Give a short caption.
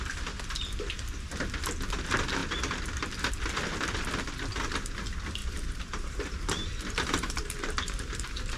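Steady rain falling, with many separate drops striking close by.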